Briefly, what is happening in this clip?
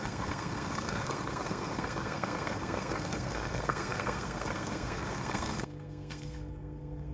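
Chicken tinola broth boiling hard in a pan, a steady bubbling hiss.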